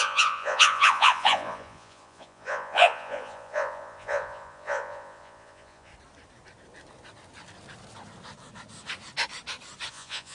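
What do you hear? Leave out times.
Several small dogs barking and yipping in bouts while they play together.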